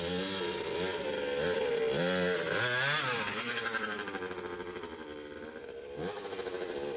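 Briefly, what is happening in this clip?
Suzuki RM60's 60cc two-stroke single-cylinder engine revving up and down over and over, its pitch rising and falling.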